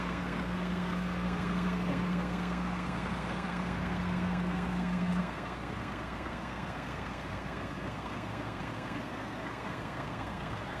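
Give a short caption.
Heavy lorries' diesel engines running as a queue of tractor units idles and creeps along the road.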